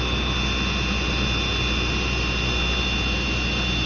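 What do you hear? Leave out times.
Lectra automatic cutting machine running as its vibrating knife cuts through a 34-ply stack of Endumax film, the blade oscillating at 3000 strokes a minute: a loud, steady drone with a low hum and a high whine.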